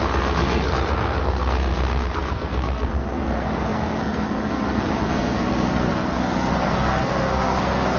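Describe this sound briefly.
Motor vehicle engines running steadily, like heavy trucks on the move.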